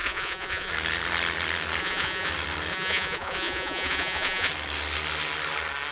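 Distant engines of 450 cc and 250 cc off-road racing machines running flat out across the ice, under a steady rushing noise, with a brief dip about halfway through.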